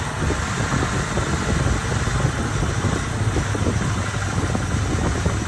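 1969 Ford F250's V8, fitted with an Edelbrock four-barrel carburetor, idling steadily while its idle is being adjusted at the carburetor. The idle screw isn't doing it.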